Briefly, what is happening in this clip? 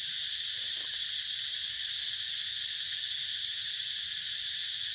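Steady, unbroken drone of an insect chorus.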